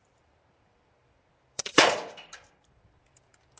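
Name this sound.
air rifle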